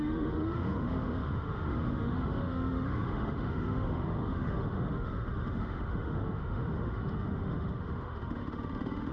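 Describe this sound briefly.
KTM EXC 300 two-stroke dirt bike engine with a SmartCarb 2 carburettor, heard from on the bike while it is ridden: the revs rise and fall again and again as the throttle is opened and closed, over a steady rush of noise.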